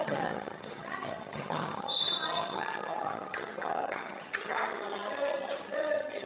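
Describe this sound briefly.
Gym sounds of a youth basketball game: the ball bouncing on the hardwood floor with sharp sneaker squeaks, among spectators' voices in the echoing hall.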